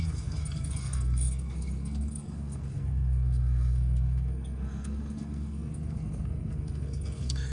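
Ford F-250 pickup's engine running, heard from inside the cab as the truck moves slowly with the trailer. It swells louder for a second or two about halfway through, then settles back.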